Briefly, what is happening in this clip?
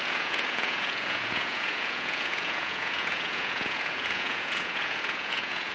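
Concert audience applauding, a dense steady clatter of many hands on an old 1938 concert recording.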